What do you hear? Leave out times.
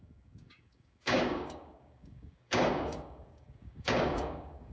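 Pistol fired shot by shot in an indoor range.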